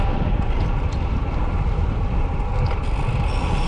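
Loud, steady wind rushing over the microphone of a road bike descending at speed, a deep rumbling rush with no let-up.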